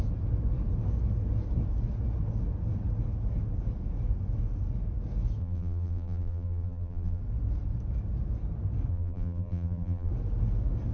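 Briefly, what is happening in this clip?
Chicago 'L' rapid-transit train running on elevated track, heard from inside the car: a steady low rumble of wheels on rails, with a few sharp clicks as the wheels cross switches and rail joints.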